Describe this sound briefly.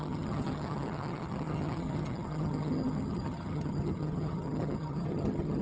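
Steady wind rush and road rumble from a bicycle riding along pavement, picked up by a handlebar-mounted GoPro Hero 2. The noise is loud and low throughout.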